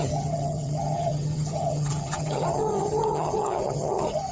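White kitten growling low and wavering over the rat it is eating, in several stretches with a short break about one and a half seconds in: a food-guarding growl.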